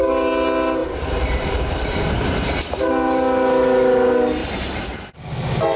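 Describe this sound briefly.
CSX diesel freight locomotives passing, in short clips cut together. Their multi-chime air horns sound in several separate blasts over engine rumble and wheel noise.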